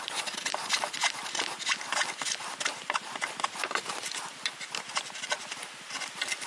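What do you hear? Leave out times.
Framing chisel paring out the corners of the notches in a red cedar stair stringer.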